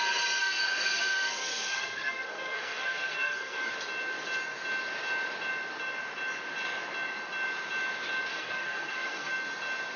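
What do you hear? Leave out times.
Freight cars of a long manifest train rolling past on jointed track, with steady high-pitched wheel squeal over the rolling noise.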